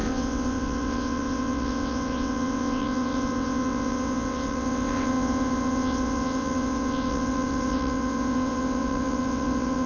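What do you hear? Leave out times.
Electric fuel pump running steadily with a high electric hum while priming a Land Rover Td5's fuel system with diesel, so the injectors can be checked for leaking seals.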